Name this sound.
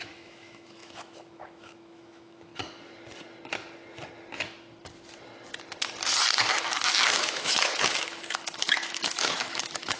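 card pack wrapper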